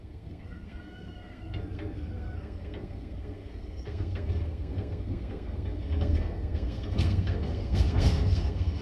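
Low rumble of the freight train's Thomas LDH1250 diesel-hydraulic locomotive, growing steadily louder. A short high-pitched call comes about half a second in, and a run of sharp knocks follows in the last few seconds.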